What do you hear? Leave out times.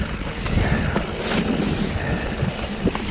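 Mountain bike riding fast down a dirt trail: steady tyre noise and the bike rattling over rough ground.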